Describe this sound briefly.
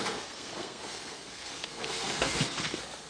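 Rustling and handling noise, with a few small clicks, as the camera moves close to bags and debris.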